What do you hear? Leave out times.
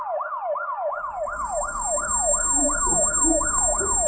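Emergency-vehicle siren in a fast yelp.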